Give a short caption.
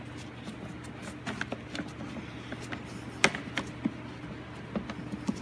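Scattered light plastic clicks and knocks from a pickup's factory plastic air box as a small plastic piece is handled and fitted back onto it.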